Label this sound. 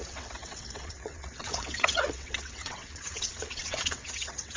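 monkey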